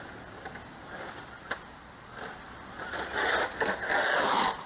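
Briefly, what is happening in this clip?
Brutus RC monster truck driving on loose dirt, its motor whining up and down in bursts of throttle while the tyres scrape and scrabble.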